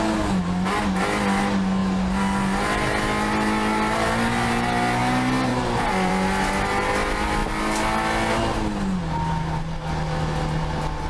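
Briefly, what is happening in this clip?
Peugeot race car engine at high revs, heard from inside the cabin.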